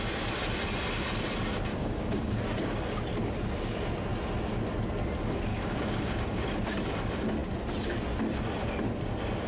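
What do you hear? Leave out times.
Class 661 (EMD G16) diesel-electric locomotive running along the track, heard at the cab window: the steady drone of its two-stroke EMD diesel engine mixed with wheel-on-rail rumble.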